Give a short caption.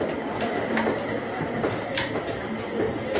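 Butchers' cleavers chopping goat meat on wooden log chopping blocks.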